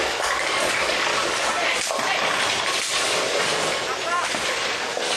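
Busy ten-pin bowling hall: a steady din of many voices, broken by repeated short clatters of balls and pins on the lanes.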